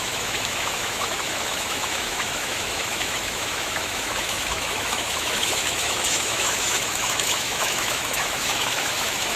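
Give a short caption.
Floodwater rushing across a road.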